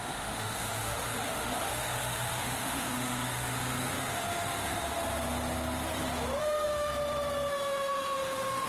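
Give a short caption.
Fire engine's diesel engine running as the truck pulls out and drives past.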